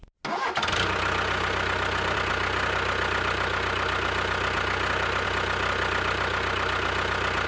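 A motor running steadily with a low, even hum and a fast knocking pulse, starting about half a second in.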